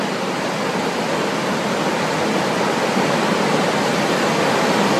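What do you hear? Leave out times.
Steady rush of a waterfall and whitewater river pouring through a rocky gorge, a dense roar of falling water that swells and eases a few times.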